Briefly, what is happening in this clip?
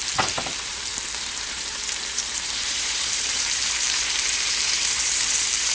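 Food frying in hot oil in a pan.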